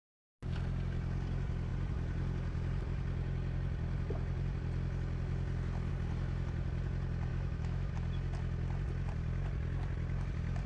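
Quad bike engine running steadily while riding along the road, picked up by a camera mounted on the bike: a constant low engine drone. It cuts in suddenly about half a second in, after silence.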